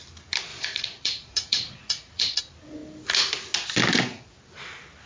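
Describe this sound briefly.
Clear faceted beads clicking against each other and against a glass bowl as they are picked out by hand: a string of sharp, light clicks.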